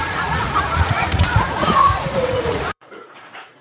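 Many children's voices shouting and squealing at a busy swimming pool, over a steady wash of pool noise and low thumps; it cuts off suddenly about three seconds in.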